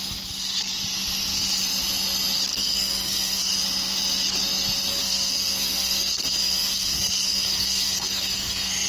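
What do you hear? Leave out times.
Miniature DC gear motor whining as it drives a 3D-printed PLA slide gate through small plastic gears, with a few sharp clicks.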